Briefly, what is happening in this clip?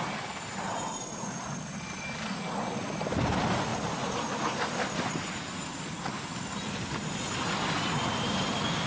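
Military transport helicopter running low overhead: steady turbine and rotor noise with a high, steady whine.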